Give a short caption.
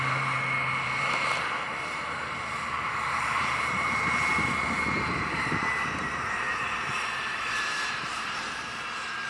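Pratt & Whitney PT6 turboprop of an Air Tractor AT-802A crop-duster running while the plane taxis.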